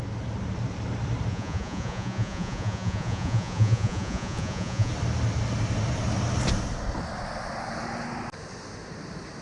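A motor vehicle's engine running close by with a steady low hum, with a sharp click about seven seconds in; the hum then falls away, leaving quieter street noise.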